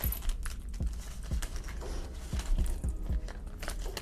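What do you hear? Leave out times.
A stack of paper banknotes rustling and flicking as it is handled and slid into a crinkly clear plastic binder envelope, with many small sharp clicks and light metallic clinks of bangles.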